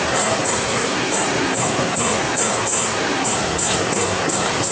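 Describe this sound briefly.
Rainforest ambience.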